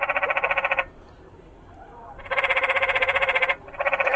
Arcosanti, AZ - Arcosanti's Frogs
This recording was made at Arcosanti, a project by Italian architect Paolo Soleri.
The frogs were inside a cement structure that I initially mistook for a trash can. Later I came to realize that the structure was housing the frogs and was itself an angular futurist rendition of a frog.
From Wikipedia: Arcosanti is an experimental town and molten bronze bell casting community in Yavapai County, central Arizona, 70 mi north of Phoenix, at an elevation of 3,732 feet.